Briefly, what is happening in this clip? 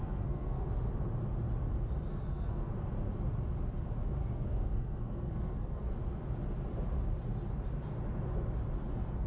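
Steady low rumble of a car driving on a city road: engine, tyre and road noise from the recording vehicle.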